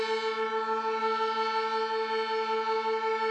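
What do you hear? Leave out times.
Sentry 16V1T-B electromechanical outdoor warning siren sounding the attack signal, a loud wail.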